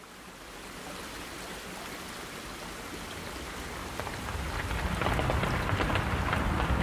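Water pattering like rain, a steady hiss fading in and building. From about four and a half seconds in it turns into dense pattering drops over a low rumble.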